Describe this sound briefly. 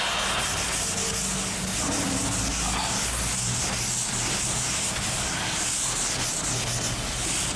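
A duster rubbing chalk off a chalkboard in repeated wiping strokes, a dry, steady scrubbing.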